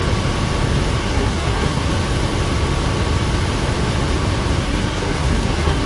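Steady background noise with a faint steady high tone and a single click just after the start.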